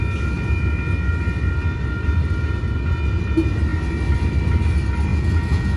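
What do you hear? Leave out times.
Freight train's tank cars and boxcars rolling past a grade crossing: a steady low rumble of steel wheels on rail. Several steady high-pitched ringing tones run over the rumble throughout.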